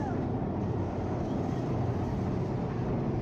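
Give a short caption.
Mine-train roller coaster cars rattling and rumbling along the track at speed, a steady loud clatter that carries on as the train enters a dark tunnel.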